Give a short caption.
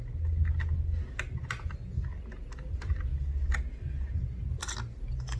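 Irregular light clicks and taps of a laptop RAM module being pushed at its memory slot and handled against the open laptop's board, with a few sharper clicks. The module will not seat: it is too wide for the slot.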